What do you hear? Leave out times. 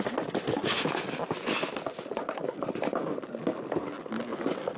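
Plastic wrapping crinkling and rustling as it is handled, with irregular sharp crackles throughout.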